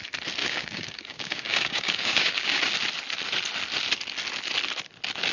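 Thin plastic bag crinkling and crackling as it is handled right at the microphone to pull a toy airplane out of it; the crackling is continuous and stops near the end.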